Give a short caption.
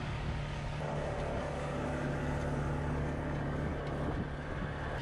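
Side-by-side UTV engine running as the vehicle drives along a dirt road.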